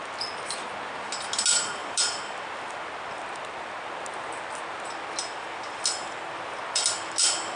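Steel wire cattle panel clinking and rattling against steel T-posts as it is shifted into place by hand: scattered sharp metallic clicks, a few ringing briefly, in clusters about half a second in, around one and a half to two and a half seconds in and near the end.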